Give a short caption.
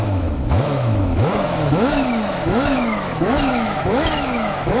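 Kawasaki H2's supercharged inline-four engine idling.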